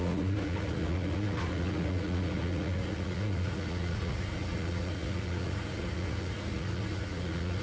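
Logik front-loading washing machine's drum motor running at a steady speed in its load-distributing stage before the spin, a steady hum.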